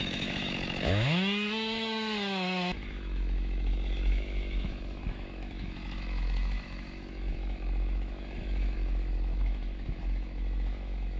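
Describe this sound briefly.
Top-handle chainsaw cutting through a beech stem.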